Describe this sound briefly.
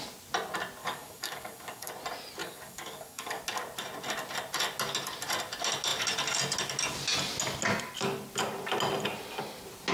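Hand wrench working a hydraulic fitting on a snow plow's lift cylinder: a run of sharp, ringing metal clinks and scrapes as the fitting is turned and tightened.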